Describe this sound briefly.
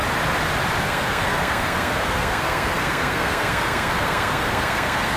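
Steady rush of air over the tail-mounted camera of a radio-controlled electric airplane in flight, an even noise with no distinct motor whine.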